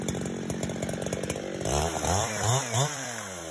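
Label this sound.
chainsaw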